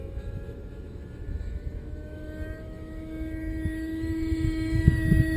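Rossi .53 two-stroke glow engine with a tuned pipe on a model airplane in flight, a high, steady buzzing whine that grows louder and creeps slightly up in pitch as the plane approaches. Low wind rumble on the microphone underneath.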